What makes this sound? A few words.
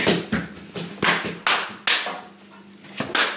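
toy motor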